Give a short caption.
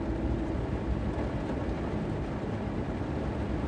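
Inside a moving car in very heavy rain: a steady low rumble of the car and its tyres on a flooded road, growing heavier for a stretch mid-way, under a constant hiss of rain on the windscreen, with the wipers sweeping.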